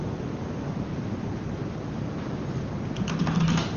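A quick burst of computer keyboard keystrokes near the end, as a stock ticker symbol is typed in, over a steady background hiss.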